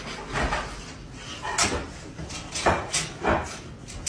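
A dog pawing at the door of a metal crate, rattling the door and its slide-bolt latch in a string of uneven clanks.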